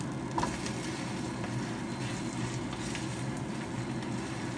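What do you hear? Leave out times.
Boneless chicken thigh pieces sizzling as they fry in oil in a pan, with a steady crackle. A few light clicks of a plastic spatula against the pan as the pieces are stirred.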